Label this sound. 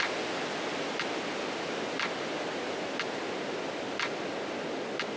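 metronome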